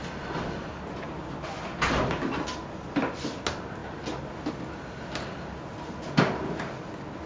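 Forceps cracking heavy tartar off a dog's teeth: a series of irregular sharp cracks and clicks, the loudest about six seconds in.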